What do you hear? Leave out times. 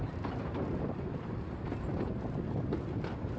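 Narrow-gauge train hauled by a Decauville 0-4-0 steam locomotive running along the line, heard from aboard: the wheels clatter over the rail joints under the engine's steady running noise.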